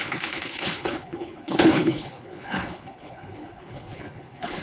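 Kitchen items being handled: rustling and light clatter for about a second, then a sharp knock about two seconds in, a fainter knock a second later, and one more faint knock near the end.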